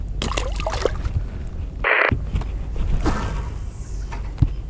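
Releasing a caught largemouth bass and recasting with a spinning rod: a few small handling clicks, a short loud splash about two seconds in, then the whoosh of the cast a second later and a small thump near the end.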